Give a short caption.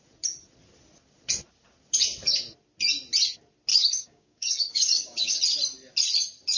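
Blue-crowned hanging parrot (Loriculus) calling.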